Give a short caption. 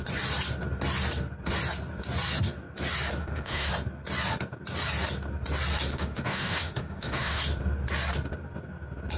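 Vegetable peeler scraping the skin off a raw sweet potato in quick, repeated strokes.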